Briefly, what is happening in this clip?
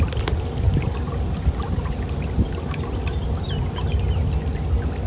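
Water washing and trickling at the bow of a narrowboat cruising slowly along a canal, over a steady low rumble. A few faint bird chirps come through.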